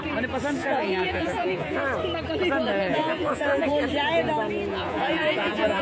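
Women chatting close up, with several voices overlapping throughout.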